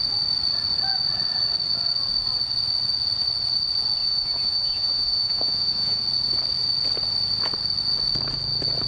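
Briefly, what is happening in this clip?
Insects droning in one steady, unbroken high-pitched note.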